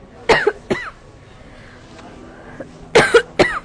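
A person coughing twice in quick succession, then twice more about two and a half seconds later.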